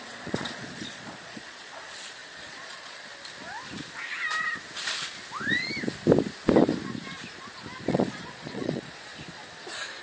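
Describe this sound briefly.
People talking in short stretches.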